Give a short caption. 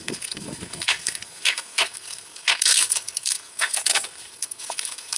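A carpenter hatchet with an undercut 'Chicken Hawk' bit chopping and splitting a stick of firewood on a wooden chopping block. A series of sharp knocks.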